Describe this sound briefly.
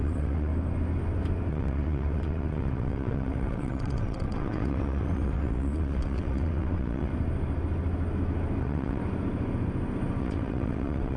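Heavy truck engine running steadily, heard from inside the cab, with a high whine that climbs in pitch and drops back several times.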